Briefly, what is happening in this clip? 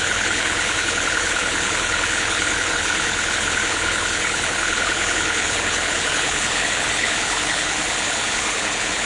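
Band sawmill's engine running at a steady idle with a constant high whine.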